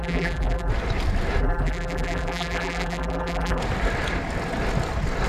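Steady wind noise on the microphone while riding a road bike uphill: a low rumble under a fainter hiss.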